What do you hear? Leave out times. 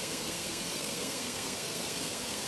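Waterfall cascading over rocks into a pool: a steady rush of falling water.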